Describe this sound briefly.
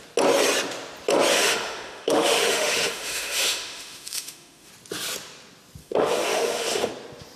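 Block plane shaving the edge of a wooden beam down to a cut line: a run of separate strokes, each starting sharply and trailing off, with a couple of short pauses between runs.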